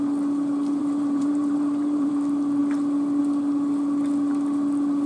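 A steady low-pitched hum from a running kitchen appliance, over the soft bubbling of a pot of dirty rice coming to a boil as it is stirred, with a couple of light clicks of the spoon against the pot.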